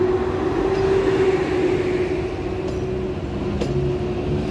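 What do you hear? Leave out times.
A regional electric multiple unit runs in along the platform with a steady electric whine.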